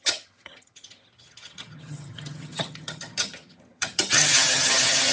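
A socket ratchet wrench clicking rapidly for about a second near the end as it spins a nut onto a bolt. Before that come a few scattered sharp clicks of small metal parts being handled.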